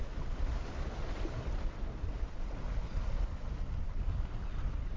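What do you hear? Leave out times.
Wind buffeting the microphone over surf washing and breaking against a rock groin.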